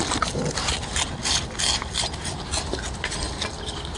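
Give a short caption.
Raccoons eating close by: wet chewing and munching with many small irregular clicks and scrapes as they handle the food, over a steady low background hum.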